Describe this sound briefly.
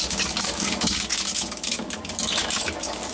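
Twin-shaft shredder's steel cutters tearing through a plastic printer: dense cracking and snapping of plastic with metallic clinks and clatter, broken by a few short lulls.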